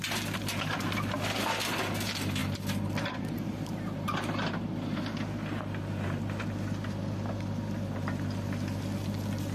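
JCB 3DX backhoe loader's diesel engine running steadily under load while the backhoe works. Stones and soil crunch and rattle through the first half as the bucket dumps earth into a tractor trolley and digs into stony ground.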